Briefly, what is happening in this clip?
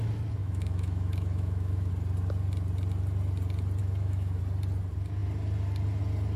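Steady low drone of a vehicle engine heard from inside the cab.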